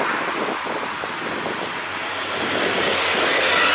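Low-floor electric tram passing close by: a steady rumble of wheels on rail with motor hum, easing off as it goes away, and a faint high wheel squeal near the end.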